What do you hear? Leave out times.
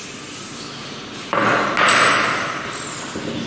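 Chalkboard being wiped with a cloth duster.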